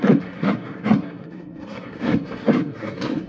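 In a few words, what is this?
knife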